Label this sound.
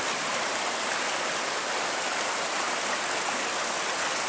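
stream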